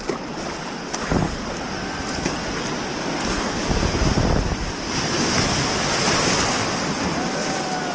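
Whitewater rapids rushing loud and close around a kayak, with heavier surges of splashing as the boat drops through the waves. Near the end, a few short rising-and-falling whoops.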